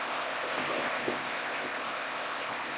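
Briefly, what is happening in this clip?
Shallow river rapids rushing over rocks.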